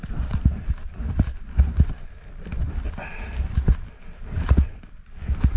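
Running footsteps: an uneven run of dull thumps, two or three a second, with crunchy crackles between strides.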